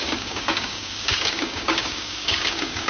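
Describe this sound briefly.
Automatic HDMI connector assembly machine running.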